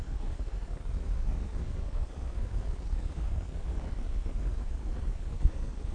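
Steady low rumble with a faint hiss: background noise on the recording, with no speech, and one brief tap about five and a half seconds in.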